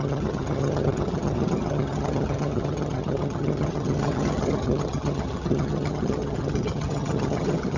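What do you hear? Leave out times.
GM L96 6.0-litre V8 running steadily on an engine stand, wired standalone to an E78 computer, on its first successful start.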